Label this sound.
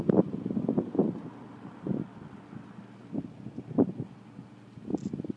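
wind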